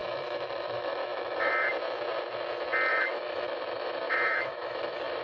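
AM radio tuned to 820 playing the Emergency Alert System end-of-message code: three short, identical bursts of high-pitched data tone about a second and a half apart, over a steady hiss of radio static. The bursts mark the end of the required monthly test.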